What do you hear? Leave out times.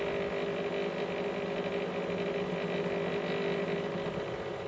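Steady machine hum made of several steady tones over a low noise.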